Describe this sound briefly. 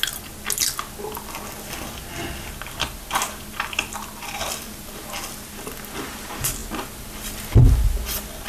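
Close-miked chewing of a mugwort anbutter macaron, with many small clicks and crackles from the mouth.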